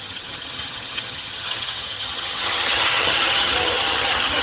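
Sweet potato leaves sizzling in a hot stainless skillet. The sizzle grows louder about one and a half to two and a half seconds in as soy sauce is poured over them and hits the hot pan.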